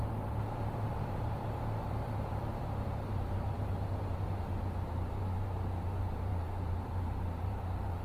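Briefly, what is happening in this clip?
Cabin noise of a 1957 Cessna 180's 230-horsepower O-470 engine and propeller on final approach.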